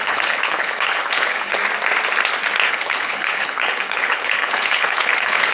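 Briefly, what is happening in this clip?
Audience applauding.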